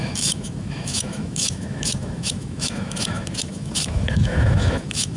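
Glass nail file scraping across a dog's claws in short, quick downward strokes, about four a second and faint. The filing rounds off the sharp edges left by the clippers.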